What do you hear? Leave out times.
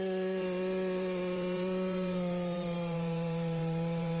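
Two-stroke Stihl chainsaw cutting through a log.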